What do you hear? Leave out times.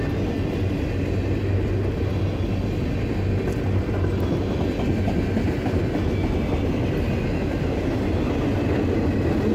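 Freight train cars (tank cars, boxcars and covered hoppers) rolling past close by: a steady, loud rumble of steel wheels on the rails.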